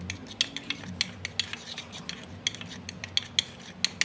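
Steel spoon stirring a dry spice-powder mix in a small bowl, with irregular sharp clicks and scrapes of the spoon against the bowl, several a second.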